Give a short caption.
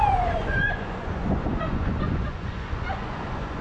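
Low rumble of wind and road noise on a motorcycle rider's camera microphone.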